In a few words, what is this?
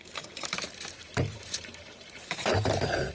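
fish splashing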